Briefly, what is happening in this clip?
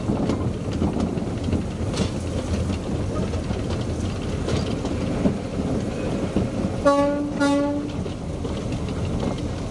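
Small narrow-gauge diesel locomotive and its wagon running along the track: a steady rumble of engine and wheels on the rails, with occasional clicks.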